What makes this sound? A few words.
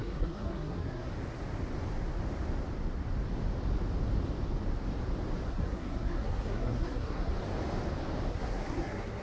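wind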